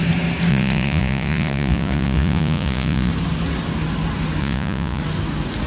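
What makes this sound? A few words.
traffic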